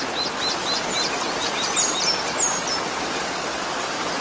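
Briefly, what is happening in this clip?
Steady rush of a waterfall with songbirds calling over it.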